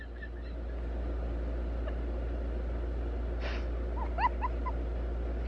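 A steady deep hum runs throughout. About four seconds in comes a brief cluster of four or five short, squeaky, rising sounds.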